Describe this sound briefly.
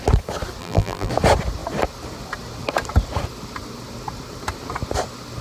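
Handling noise from a phone being worked into a cardboard box: irregular light knocks, taps and rubbing against the cardboard.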